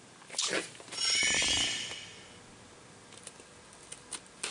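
A vinyl LP's cardboard sleeve being handled as it is opened: a light knock, then a rustling scrape lasting about a second, followed by a few faint ticks.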